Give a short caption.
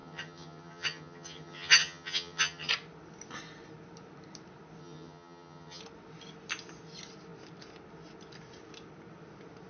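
Sparse, irregular metallic clicks and ticks from the steel needles and cylinder of a circular sock machine being handled.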